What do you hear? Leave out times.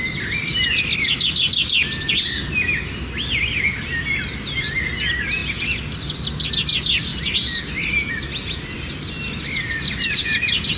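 Dense chorus of many birds chirping and calling, short rising and falling whistles overlapping without pause.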